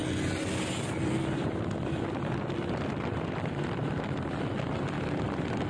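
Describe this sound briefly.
Motorcycle engine running under the rider at road speed.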